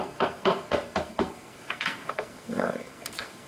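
StazOn ink pad in its plastic case tapped repeatedly onto a wood-mounted rubber stamp to ink it heavily: sharp, even taps, about four to five a second, stopping a little before halfway, then a few lighter clicks.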